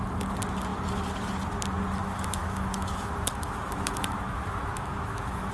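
Small campfire of birch bark and twig kindling crackling, with many sharp snaps and pops and one louder snap about three seconds in, over a steady low drone of distant highway traffic.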